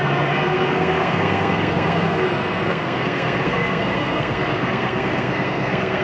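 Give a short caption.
Steady engine and road noise inside a semi-truck's cab as the tractor-trailer rolls along.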